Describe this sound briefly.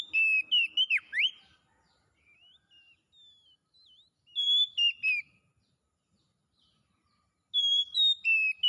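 Oriental magpie-robin singing loud, clear whistled phrases of quick notes, many sliding downward.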